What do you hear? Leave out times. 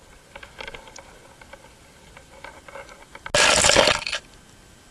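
Underwater camera box being pulled up through a hole in pond ice: faint scattered ticks.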